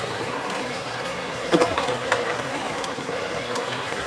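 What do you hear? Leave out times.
A silicone spatula stirring a thick, milky sheer khurma in a nonstick pot, soft and faint over a steady background hum.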